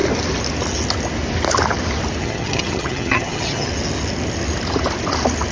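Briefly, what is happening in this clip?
Water splashing and sloshing at the water's edge.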